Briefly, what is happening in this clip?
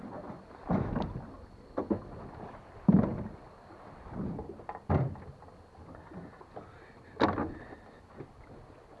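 Irregular knocks and bumps on an aluminium boat hull as someone moves about in the boat and handles gear, some of them sharp, over a faint steady high buzz.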